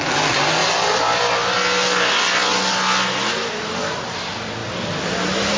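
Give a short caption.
Two drift cars in a tandem run, engines revving high and swinging up and down in pitch as they slide through the corners, over a constant tyre squeal.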